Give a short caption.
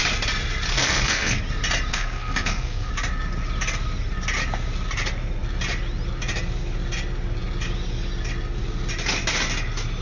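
Steel balls rolling through a stainless steel wire rolling ball sculpture, with frequent irregular metallic clicks and clinks as they run along the rails and strike the wire and cups, over a steady low hum.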